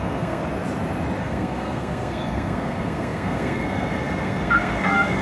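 Steady rumble of an approaching Link light rail train, growing a little louder toward the end, with a couple of short high squeaks near the end.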